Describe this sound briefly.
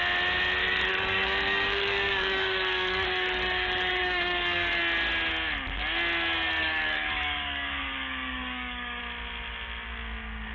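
600cc sport motorcycle engine running hard at racing speed.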